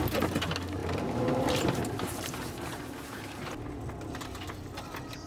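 Branches and brush scraping and snapping against an off-road vehicle as it pushes through undergrowth, over the vehicle's running engine. The crackling thins out and grows quieter after about two seconds.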